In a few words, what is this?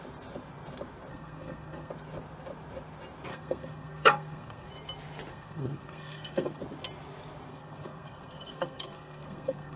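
bolts and tools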